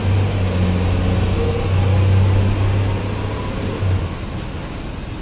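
A motor vehicle's low engine rumble with a thin high whine that climbs slowly, both stopping about four seconds in. A few light clicks follow.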